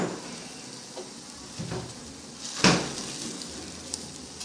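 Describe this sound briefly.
Marinated pork ribs sizzling steadily on the wire rack of an electric grill, with a few sharp clicks as wooden chopsticks knock the rack while the pieces are turned.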